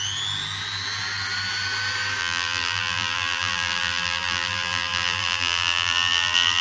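Bitec SGM 906 V-OS electric die grinder running free at its lowest speed setting, switched on just before. Its high motor whine climbs in pitch for about half a second as it spins up, then holds steady, creeping a little higher near the end.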